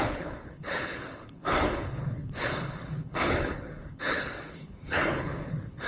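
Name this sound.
breathing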